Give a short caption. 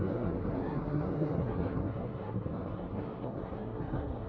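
Wind buffeting the microphone of a moving motorcycle, over its engine and road noise, loud and steady.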